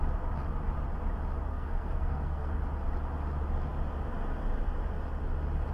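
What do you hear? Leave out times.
Steady road and engine noise of a car cruising at freeway speed, picked up by a dashcam inside the cabin.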